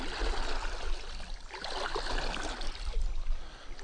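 River current rippling and gurgling around a drifting kayak, with a steady low rumble underneath.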